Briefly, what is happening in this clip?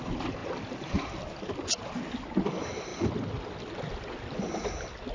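Water slapping and splashing irregularly against the hull of a small Bananaboot sailing dinghy under way in choppy water, with wind on the microphone.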